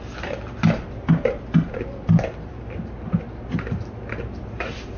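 Kitchen knife jabbing into a pumpkin's rind: a series of short, sharp knocks, about two a second at first, then fainter and further apart after about two and a half seconds.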